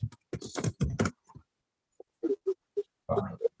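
Typing on a computer keyboard: quick runs of keystrokes in the first second and a half, a short pause, then more taps near the end, with a few brief low hums between them.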